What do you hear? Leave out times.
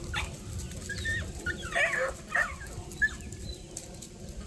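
A free-ranging flock of chickens clucking and calling.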